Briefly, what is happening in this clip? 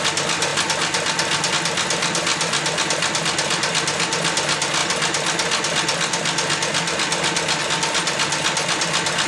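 Industrial cylinder-arm leather sewing machine stitching thick leather at high speed with a #24 needle and 207 thread, its needle and feed mechanism running in a fast, even, unbroken rhythm.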